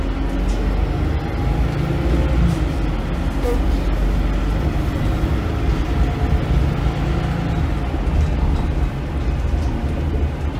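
Volvo B8RLE single-deck bus's six-cylinder diesel engine running while the bus is under way, heard from inside the passenger cabin near the rear: a steady low engine drone over road noise.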